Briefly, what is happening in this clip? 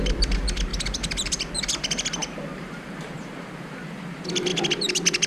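Van Hasselt's sunbird (kolibri ninja) singing.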